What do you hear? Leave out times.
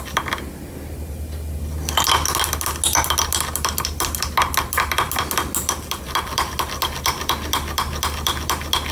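Ice cube and stainless temperature probe clinking against a small glass beaker as the melting ice is stirred.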